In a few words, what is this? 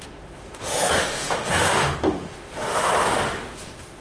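scrape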